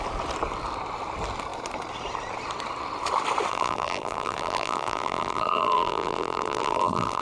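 Steady rushing spatter of a pond's spray fountain. A little past the middle comes a short pitched vocal sound, followed by a sound falling in pitch, with a few light clicks and rustles.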